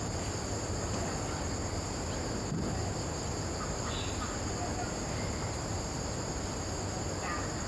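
Steady, faint high-pitched insect chorus droning in several even bands, with a single soft knock about two seconds in and a few faint short chirps.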